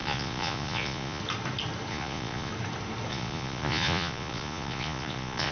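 Spoon clicking and scraping against a glass jar and a wok as seasoning paste is scooped into the pan, over a light frying sizzle and a steady low hum. A longer scrape about four seconds in is the loudest sound, and a sharp click comes near the end.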